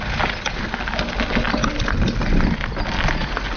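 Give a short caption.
Mountain bike riding on a gravel trail.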